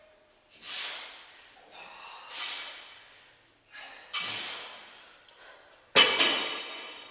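Hard, breathy exhalations every second or two as tricep reps are pushed out. About five and a half seconds in, a steel barbell drops onto the concrete floor with a loud clang that rings on for about a second.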